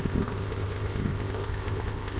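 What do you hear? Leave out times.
Adventure motorcycle engine running steadily at low revs while the bike rolls slowly along a dirt trail.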